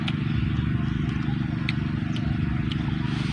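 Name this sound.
eating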